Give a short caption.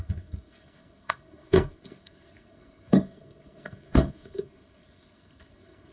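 Plastic clip-lock food container being opened.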